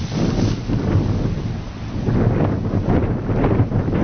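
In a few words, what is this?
wind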